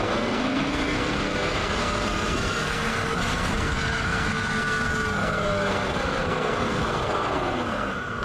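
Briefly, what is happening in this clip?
Tesla Model S 85's large rear drive unit running under load, a loud low and high-pitched rattling noise that sounds like a V8.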